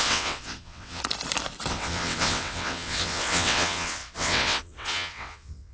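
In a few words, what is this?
plastic bag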